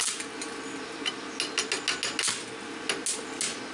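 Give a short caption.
A 7018 stick-welding electrode at 130 amps is scratched and tapped on steel to strike an arc, giving a run of sharp clicks.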